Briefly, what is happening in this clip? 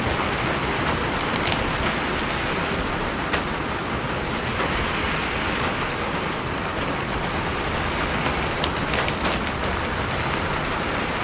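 Steady rain falling, with single drops striking sharply here and there through the even hiss.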